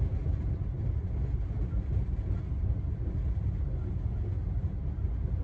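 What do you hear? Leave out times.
Interior of an older MBTA Red Line subway car running along the track: a steady low rumble of the moving train.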